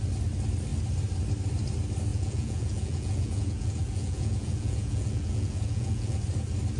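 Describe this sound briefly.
Turbocharged LS V8, a destroked 6.0 with 4.8 internals and a 76 mm turbo, idling steadily with a deep, even rumble and no revving.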